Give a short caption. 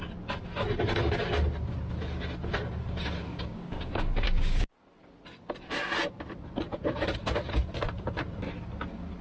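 Hands working on a depron foam model-plane fuselage: foam scraping and creaking as thin rods are pushed through it, with many small clicks and taps over a steady low hum.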